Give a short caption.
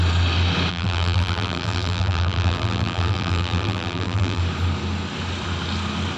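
THN/NKF diesel railcar set pulling away under power.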